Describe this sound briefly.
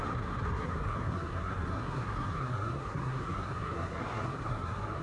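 Motorcycle riding at road speed, its engine and the rush of wind running steadily together with a constant drone and no gear-change bursts. The sound eases slightly as the bike slows.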